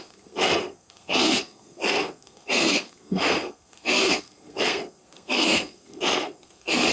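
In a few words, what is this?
breathing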